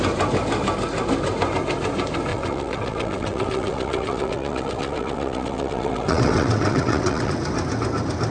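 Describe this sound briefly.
Gasoline engine of an ARPAL wood chipper running steadily.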